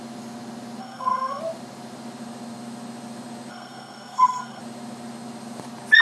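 West Highland White Terrier whining for attention: a short rising whine about a second in and a brief one a few seconds later, then a loud, sharp bark near the end, the loudest sound.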